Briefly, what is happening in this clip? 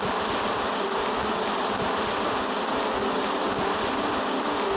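A honeybee swarm buzzing: a steady hum of many bees with a slightly wavering pitch.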